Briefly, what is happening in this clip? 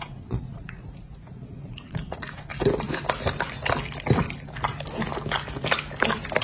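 A dog chewing and biting raw meat and fish: quick runs of sharp chewing clicks, broken now and then by short pauses, over a faint steady low hum.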